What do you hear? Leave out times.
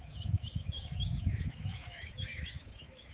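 Insects chirping in a steady, high, pulsing chorus, with scattered bird chirps and calls.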